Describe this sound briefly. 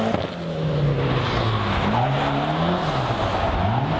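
Drift car engine revving up and down again and again as the throttle is worked, with tyres squealing as the car slides.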